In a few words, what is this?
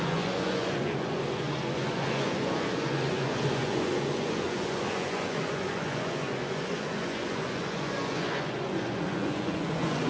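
race car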